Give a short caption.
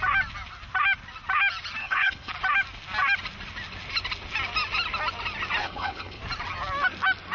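A flock of geese honking, many short overlapping calls repeating without a break.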